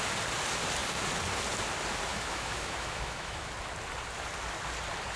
頭城鎮龜山里, Yilan County - Sitting on the rocks
Sitting on the rocks, Rocks and waves, Sound of the waves, Very hot weather
Zoom H6+ Rode NT4
Yilan County, Taiwan, 29 July